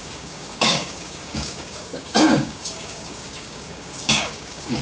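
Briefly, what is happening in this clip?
Short, harsh cough-like bursts, about seven of them, spaced irregularly.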